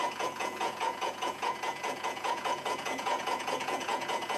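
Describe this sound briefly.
Boring head in a lathe spindle cutting out the worn bearing bore of a Landini 6550 tractor steering arm, with a steady rhythmic knocking from the cutter.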